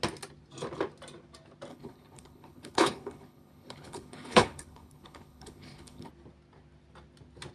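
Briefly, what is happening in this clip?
Plastic parts of an HP LaserJet Pro 500 MFP M525 fuser assembly clicking and knocking as they are handled and worked loose. The clicks come scattered and irregular.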